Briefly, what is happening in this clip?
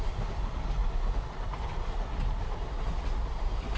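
JR Freight EH500 electric locomotive and its Koki container wagons passing at speed.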